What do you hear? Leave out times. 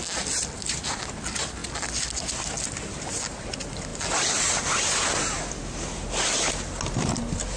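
Rustling and scraping of gloved hands and clothing while handling a firecracker.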